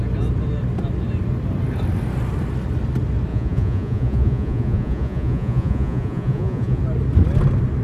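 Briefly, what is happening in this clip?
Car driving along a wet road, heard from inside the cabin: a steady low engine drone with tyre and road noise.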